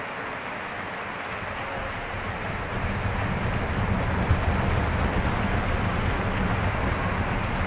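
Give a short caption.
Concert-hall audience applauding steadily.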